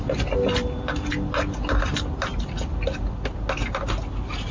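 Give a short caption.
A person eating with a metal spoon from a bowl: irregular light clicks and scrapes of the spoon against the bowl, with soft chewing between them.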